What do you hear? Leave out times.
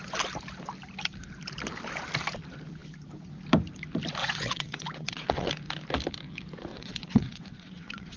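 Plastic duck decoys being gathered and tossed in shallow marsh water: irregular sloshing and splashing with sharp knocks scattered throughout.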